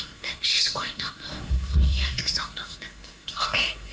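A boy whispering quietly in short broken phrases, counting under his breath for hide-and-seek.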